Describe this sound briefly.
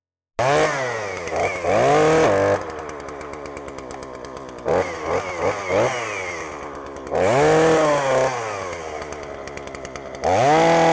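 Dolmar PS-3 chainsaw's 33 cc two-stroke engine idling and being revved. It gives a few short throttle blips.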